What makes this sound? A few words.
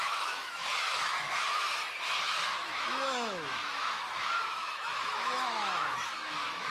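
crowd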